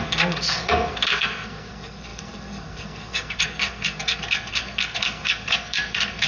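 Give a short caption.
Hand socket ratchet clicking in long runs of quick, even clicks as the mounting bolts of a new engine are run down on a mower deck.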